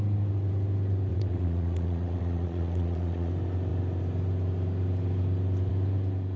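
Toyota Hiace van's engine running steadily, heard from inside the cab while driving, as an even low drone.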